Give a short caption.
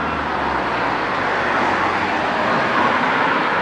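Road traffic crossing a railway level crossing.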